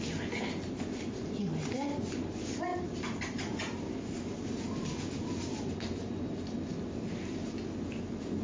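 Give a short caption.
Scattered light clicks and taps of a poodle puppy moving about a hard kitchen floor with a bird wing, over a steady low hum.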